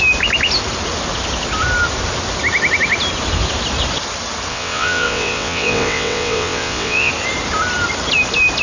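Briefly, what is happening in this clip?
Tropical rainforest ambience: several birds calling over a steady rush of water.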